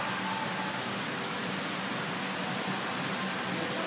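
Steady room noise with a faint low hum, even throughout, like ventilation running in a large gym room.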